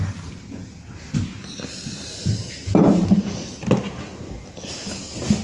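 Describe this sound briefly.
Kitchenware being handled and set down on a wooden table: several separate knocks and clatters.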